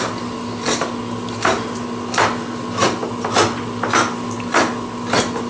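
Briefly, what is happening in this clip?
Hand-cranked can opener working around the lid of a metal food can.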